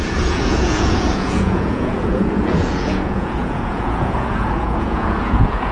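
City street ambience: a steady low rumble of vehicle traffic with voices of passers-by mixed in, and a brief low bump near the end.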